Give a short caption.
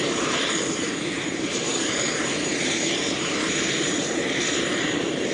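Three-engined business jet taxiing, its turbofan engines running with a steady rush.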